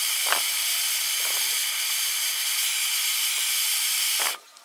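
Gas blowtorch hissing steadily as its flame heats a small steel router blade, then cutting off abruptly near the end.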